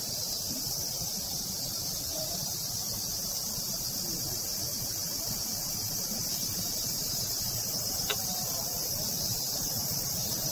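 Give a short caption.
Steady, high-pitched chorus of insects shrilling in the surrounding trees.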